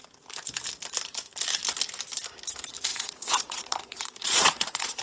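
Wrapper of a 2018 Topps Series 1 baseball card pack crinkling and tearing as it is ripped open, a dense crackle that is loudest shortly before the end.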